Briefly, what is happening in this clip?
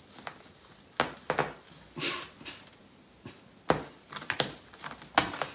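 A cat batting and grabbing at a dog's feathered tail: irregular scuffs, scratches and claw clicks of its paws against upholstery and a wooden floor.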